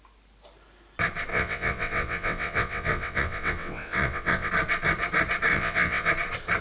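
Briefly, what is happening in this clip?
A thin steel hand tool scraping and rasping against the silver-soldered speedometer drive gear held in a vise.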